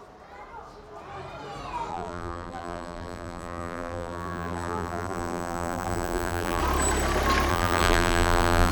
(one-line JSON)
{"title": "Manlleu, Barcelona, España - Col-legi el Carme", "date": "2012-10-06 12:49:00", "description": "Col-legi el Carme", "latitude": "42.00", "longitude": "2.28", "altitude": "454", "timezone": "Europe/Madrid"}